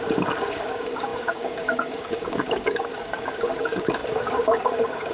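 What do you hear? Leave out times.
Underwater sound of a scuba diver breathing through a regulator.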